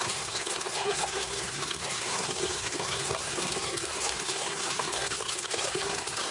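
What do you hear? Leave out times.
Water from a small cascade pouring over rocks and splashing into a shallow pool, a steady unbroken rush.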